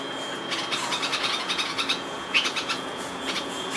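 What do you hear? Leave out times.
Red-vented bulbuls chirping in short, quick clusters of high notes, repeated throughout, over a steady thin high-pitched tone.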